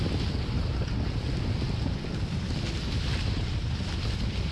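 Wind buffeting the microphone hard, over the hiss and splash of water rushing past the hulls of a small sailing catamaran moving fast.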